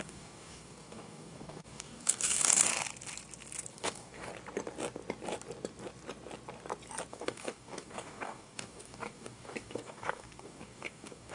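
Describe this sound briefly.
Close-miked eating of flaky-pastry egg tarts.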